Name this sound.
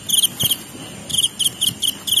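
insect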